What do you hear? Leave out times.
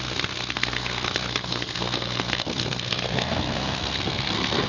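A P-51D Mustang's Packard-built Merlin V12 engine running steadily at low taxi power as the fighter rolls past a few metres away, the propeller turning.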